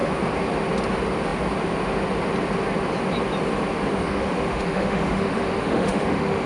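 Steady cabin noise inside an Airbus A320 taxiing: the engines at low taxi power and the cabin air ventilation make an even rumble and hum, with a few faint ticks.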